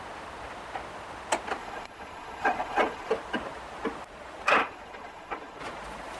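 Small plastic clicks and taps as a rocker switch and its wire connectors are handled, then one sharp snap about four and a half seconds in as the switch is pressed home into the cutout of a plastic junction box.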